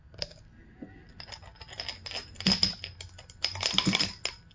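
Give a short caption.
Small metal throttle parts being handled: a metal rod.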